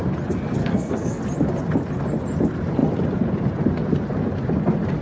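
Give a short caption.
Dozens of cattle crossing a wooden trestle bridge: a steady, dense rumble and clatter of many hooves on the plank deck.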